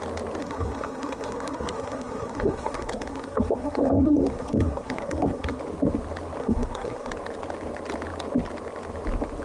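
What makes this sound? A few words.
kayak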